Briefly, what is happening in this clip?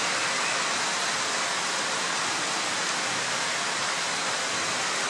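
Heavy downpour: a steady, dense hiss of rain pouring onto a wet street and trees.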